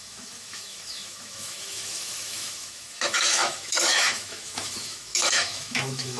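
Onions, chilli and capsicum frying in oil in an aluminium pot over a high gas flame, a faint steady sizzle. From about three seconds in, a spoon scrapes and clanks against the pot several times as the vegetables are stirred.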